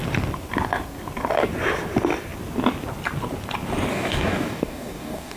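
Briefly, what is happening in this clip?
A man chewing and eating a rice meal by hand, close to the microphone: wet mouth smacks and irregular sharp clicks as he chews.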